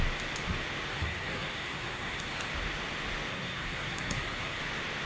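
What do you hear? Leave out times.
Computer mouse and keyboard clicks at a desk.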